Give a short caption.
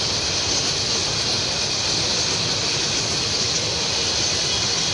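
Container freight train's bogie flat wagons rolling past close by: a loud, steady rumble of wheels on the rails that goes on without a break.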